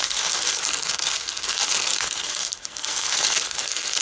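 Beauty box packaging being torn open by hand: crinkling and ripping that tears it to pieces despite trying to be neat, with a short lull past the middle and a sharper rip near the end.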